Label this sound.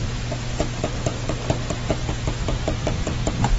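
stylus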